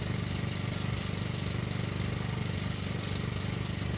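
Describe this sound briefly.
Excavator-mounted Word hydraulic rock drill hammering steadily and rapidly as it drills into the ground, over the excavator's engine running at a constant speed.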